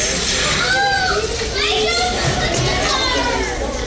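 Children's voices, high-pitched calls rising and falling as they play and talk, over a steady background hum.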